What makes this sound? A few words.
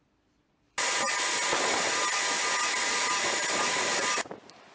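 belt grinder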